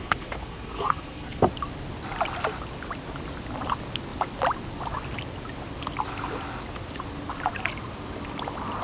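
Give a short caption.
Kayak paddling.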